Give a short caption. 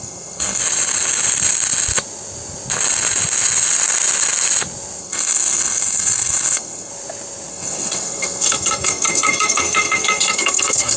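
Stick (arc) welding on thin square steel tube in short pulses.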